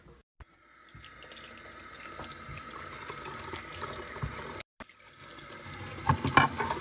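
Kitchen tap water running into a small metal saucepan in a stainless steel sink, the stream growing gradually louder. A few knocks near the end.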